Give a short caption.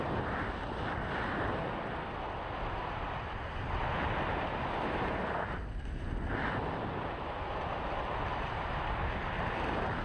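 Wind rushing over an action camera's microphone as a skier descends a groomed piste, mixed with the hiss and scrape of skis on packed snow.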